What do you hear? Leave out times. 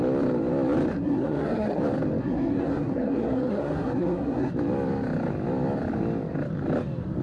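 Trail motorcycle (dirt bike) engine being ridden, its pitch wavering up and down continually as the throttle is opened and closed.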